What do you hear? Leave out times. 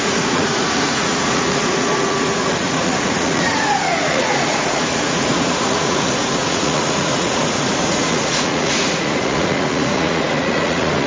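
Multi-tasking CNC lathe running.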